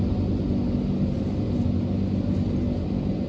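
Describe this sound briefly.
Christ rollover gantry car wash working over a car, heard from inside the cabin.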